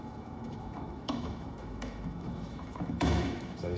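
Light clicks from metal drawer sides being handled, then one sharp click with a dull knock about three seconds in as a drawer side locks onto the drawer front.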